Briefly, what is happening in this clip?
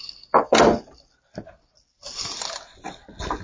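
Scattered clicks, knocks and crunching as a rubber coolant hose is worked onto the neck of a plastic coolant reservoir by gloved hands and hose pliers.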